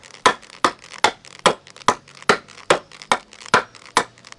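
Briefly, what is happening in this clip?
Axe chopping and shaping a wooden kuksa blank.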